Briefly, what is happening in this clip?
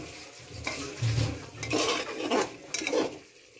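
A metal ladle scraping and clinking against the inside of an aluminium pressure cooker as a thick curry is stirred, in scattered irregular strokes.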